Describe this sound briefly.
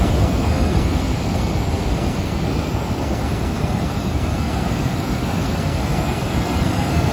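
Rough sea surf.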